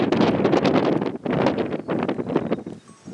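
Gusty wind blowing across the microphone in irregular swells, easing briefly about two and a half seconds in.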